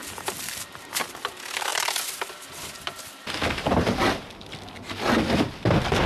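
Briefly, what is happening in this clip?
Plastic stretch wrap being torn and pulled off a pallet shipment, crackling and crinkling, with rustling cardboard.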